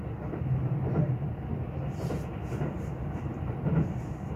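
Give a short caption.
Running noise heard inside the cabin of a Kintetsu 22600-series Ace electric train under way: a steady low rumble with repeated clacks of the wheels over rail joints.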